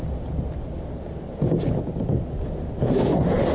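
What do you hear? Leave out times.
Wind buffeting the microphone in gusts, a heavy low rumble.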